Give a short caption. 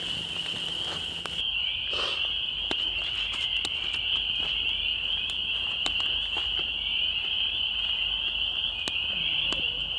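Dense chorus of frogs calling from the pond, a continuous high-pitched peeping, with a few sharp clicks scattered through it.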